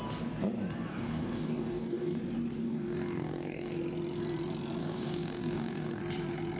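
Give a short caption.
Drag-prepared sport motorcycle engines revving.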